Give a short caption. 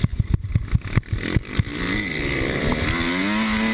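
Motocross bike engine heard from on board, revving hard up and down as the rider works through the gears. The pitch rises and falls again and again, with short throttle cuts between.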